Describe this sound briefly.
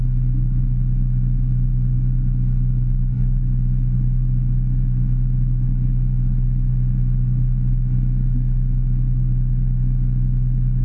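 A 150 hp outboard motor running steadily at cruising speed, pushing the boat along on the plane, a constant low hum with no change in pitch or level.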